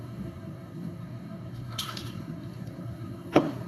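A man drinking from a bottle over quiet room tone, with one sharp short sound about halfway through and a brief throaty sound near the end.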